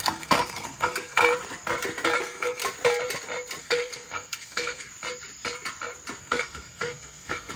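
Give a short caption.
Insects chirping in rural vegetation. Irregular clicks and rustles come first.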